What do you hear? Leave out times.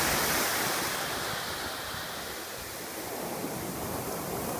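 Atlantic Ocean surf breaking and washing up a sandy beach.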